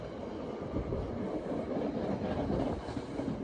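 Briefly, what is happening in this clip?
Diesel-hauled NJ Transit commuter train of Comet coaches pulling into the station.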